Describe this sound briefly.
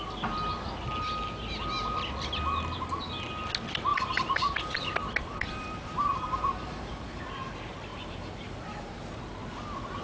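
Small birds chirping and calling in the background, with a steady high tone that comes and goes. A quick run of sharp clicks.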